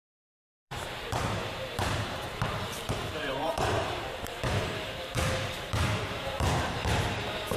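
Basketball being dribbled, a steady run of sharp bounces about one and a half to two a second, starting about half a second in.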